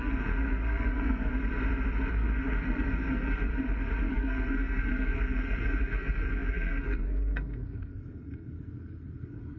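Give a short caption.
Race car engine idling steadily, heard from inside the car.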